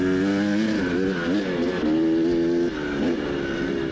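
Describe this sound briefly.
Dirt bike engine running hard, its pitch climbing and dropping again and again as the throttle is opened and closed.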